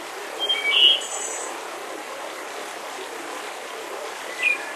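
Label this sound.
birdsong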